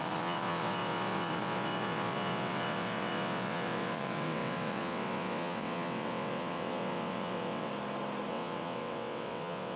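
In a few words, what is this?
engine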